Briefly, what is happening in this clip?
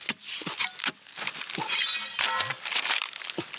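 Hard, dry earth mound being broken apart by hand: a string of sharp cracks and knocks, with crumbling and scraping of dry clods in between.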